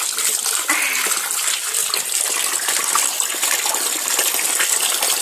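Water pouring from a pipe into a plastic basin, with a small long-haired dog splashing and paddling in it: a steady rush of water dotted with many short splashes.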